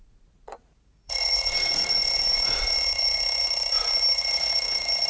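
Bell alarm clock ringing, starting suddenly about a second in and going on steadily as one shrill, continuous ring.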